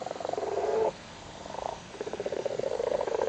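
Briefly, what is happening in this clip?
Common frogs calling in shallow water over their spawn.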